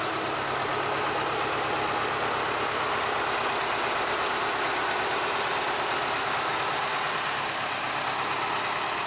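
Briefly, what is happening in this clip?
Small diesel locomotive's engine running steadily as it drives slowly along the track.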